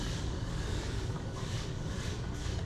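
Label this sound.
knife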